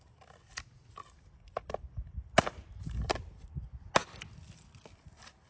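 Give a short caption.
Knife chopping on a cutting board.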